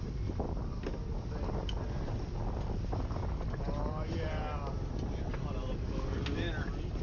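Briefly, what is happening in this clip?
Steady low rumble of the sportfishing boat's engines and wind on the microphone.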